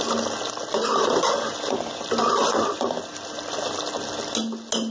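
Metal spoon stirring a thick yogurt chicken curry in a steel pot, with irregular scrapes and clicks of the spoon against the pot as a freshly poured ghee tempering is mixed in.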